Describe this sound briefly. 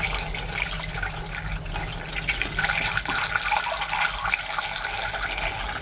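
Seafoam engine treatment being poured from its bottle into the engine's crankcase through the oil filler, a continuous pour of liquid over a steady low hum.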